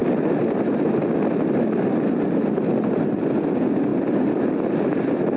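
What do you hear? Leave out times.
Steady, loud rush of airflow over the microphone of a camera mounted on a hang glider in flight.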